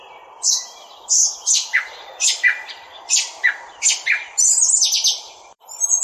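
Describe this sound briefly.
Small birds chirping and twittering in quick, high calls and short trills, many calls overlapping.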